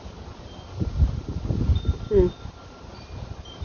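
Wind buffeting the microphone in gusts: a low rumble starting about a second in and dying away after a second and a half. A few faint high ringing tones sound through it.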